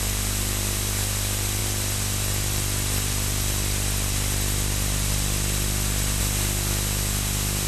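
Steady hiss with a low electrical hum underneath, unchanging throughout: the noise floor of a transfer with no live sound.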